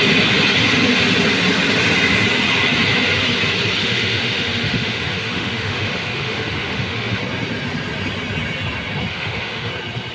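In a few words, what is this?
train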